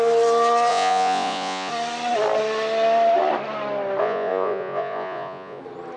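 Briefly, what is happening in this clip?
Formula 1 turbo V6 hybrid power unit (the McLaren MCL34's Renault E-Tech 19) running at speed through corners. The revs rise and fall.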